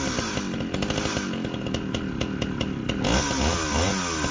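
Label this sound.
chainsaw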